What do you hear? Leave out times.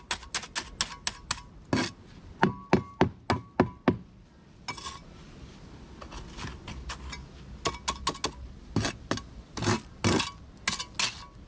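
Hand tools working on a freshly concreted beam and its wooden formwork.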